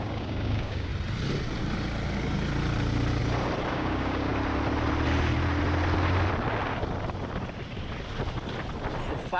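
Motorcycle engine running as the bike rides along a lane, with wind noise on the microphone. The engine's low hum is steady, then drops away about two-thirds of the way through.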